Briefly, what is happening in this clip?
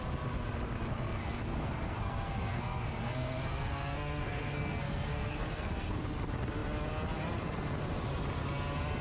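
Racing kart engine heard up close from the driver's seat, running hard, its pitch rising and falling again and again as the kart accelerates out of corners and eases off into them.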